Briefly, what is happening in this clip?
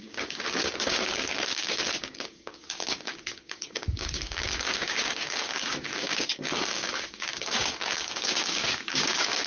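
Clear plastic cellophane bags crinkling in irregular bursts as hands open them and slide a folded scarf inside.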